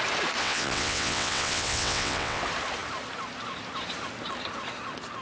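A car plunging off a quayside into river water: a loud splash for about two seconds, then quieter churning and lapping of water as the car floats.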